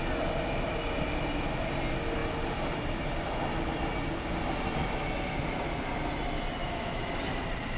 Banqiao District, New Taipei City - Take the MRT